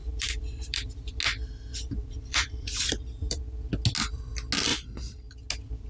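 Short, sparse clicks and crackles of a plastic pry pick and fingers peeling adhesive graphite film and lifting the wireless charging coil sheet off a smartphone's internals, the strongest a brief crackle about four and a half seconds in.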